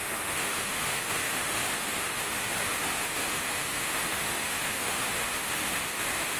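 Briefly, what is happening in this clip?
Waterfall cascading over boulders.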